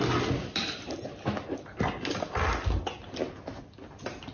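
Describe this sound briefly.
Crunching bites and chewing on crisp breaded deep-fried chicken.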